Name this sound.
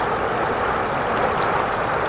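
creek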